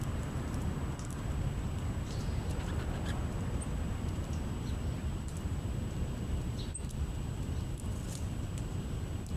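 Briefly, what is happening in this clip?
Steady low outdoor rumble with a few short, high chips from small birds scattered through it.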